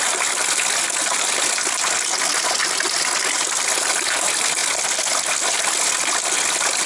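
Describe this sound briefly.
Steady rush of water falling and splashing into a pool, an even hiss that does not change.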